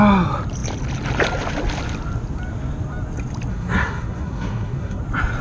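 A man's loud 'Oh!', then a run of light knocks and a few short splashing swishes as a kayak paddle and fishing rod are handled and the paddle dips into the water.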